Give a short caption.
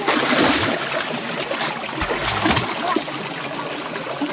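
Hands splashing and thrashing in a shallow stream while grabbing at a large eel, over steady running water.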